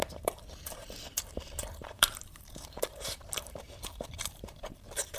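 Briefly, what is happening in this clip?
Close-miked eating: crisp bites into fried food and wet chewing.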